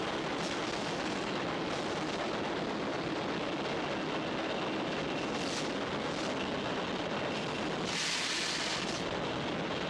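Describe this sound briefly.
Heard from the cab, the US Army 2-8-0 steam locomotive No. 610 and its train run with a steady, loud noise of wheels on the rails.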